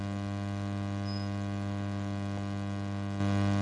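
Steady electrical hum with a ladder of overtones, getting a little louder near the end.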